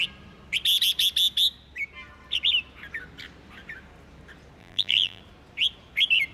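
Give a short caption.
Red-whiskered bulbul singing.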